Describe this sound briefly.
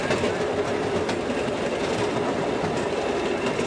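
Railroad motorcar (speeder) running along the track, heard from inside its cab: a steady engine drone with wheels clattering over the rails.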